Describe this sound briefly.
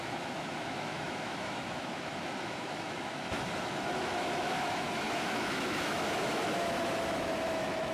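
Twin Rolls-Royce Viper jet engines of a jet-powered fire truck running with a steady loud rush and whine.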